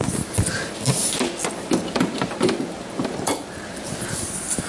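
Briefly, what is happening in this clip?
Small high-voltage static sparks snapping from the charged face of a CRT television to a fingertip and metal pin: an irregular run of sharp cracks.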